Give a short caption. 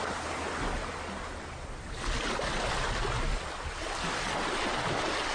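Ocean surf washing in and out.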